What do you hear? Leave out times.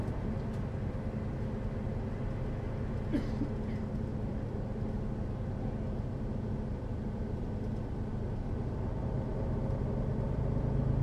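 Diesel engine of a 2008 Setra S 415 NF city bus idling steadily with the bus standing still, a low even hum.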